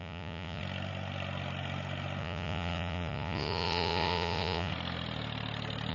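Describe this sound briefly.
Tractor engine running steadily with a low hum.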